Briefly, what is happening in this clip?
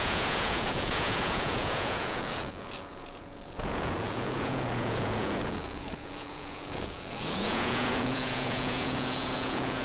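Parkfun Scout model airplane's motor heard from a camera mounted under the plane, running at a steady pitch over loud wind rush.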